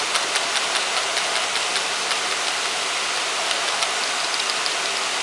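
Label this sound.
background hiss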